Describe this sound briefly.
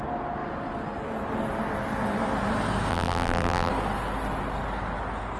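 Jet engine noise of a departing Boeing 787-10 at takeoff power: a steady roar with a low rumble.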